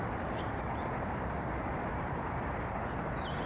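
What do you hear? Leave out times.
Steady outdoor background rumble and hiss.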